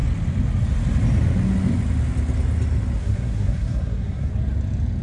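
A car engine running with a steady low rumble.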